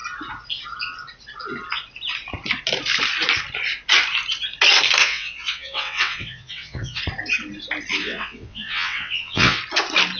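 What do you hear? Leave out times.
Scattered short bird-like chirps and calls, with a few sharp clicks and knocks in between.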